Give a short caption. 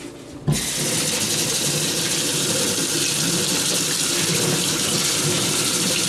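A soapy makeup sponge is squeezed by hand with faint squishing.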